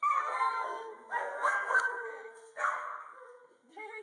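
Hound puppy barking three times, each bark sudden and drawn out, fading over about a second, with a sharp click about halfway through.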